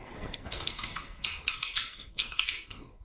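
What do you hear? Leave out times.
Computer keyboard typing: faint, irregular runs of key clicks, a few keystrokes at a time with short pauses between.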